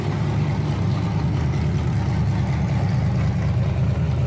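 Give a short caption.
Small-block Chevy 355 V8 with a solid-roller cam idling through a 3-inch X-pipe and 40-series Flowmaster mufflers. Steady and loud.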